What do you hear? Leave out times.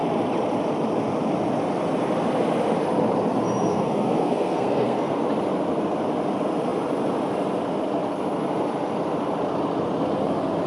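Street traffic.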